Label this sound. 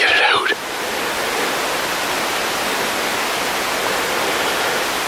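wind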